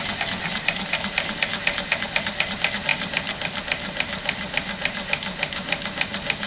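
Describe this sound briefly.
Small wooden Stirling hot-air engine running, its moving parts clicking in a fast, even rhythm that starts suddenly with a knock and keeps a steady pace.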